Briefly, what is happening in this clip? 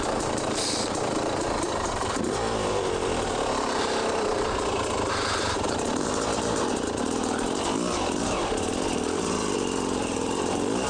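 Dirt bike engine running and being revved up and down again and again.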